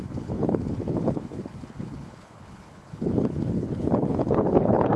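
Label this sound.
wind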